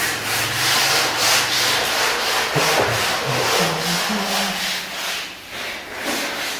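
Paintbrush being scrubbed against a painted wall and door frame: repeated scratchy rubbing strokes, about two to three a second.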